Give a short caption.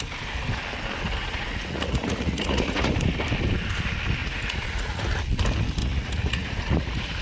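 Mountain bike descending a dirt singletrack at speed: wind on the microphone and tyre noise on loose dirt, with frequent clicks and knocks from the bike rattling over bumps.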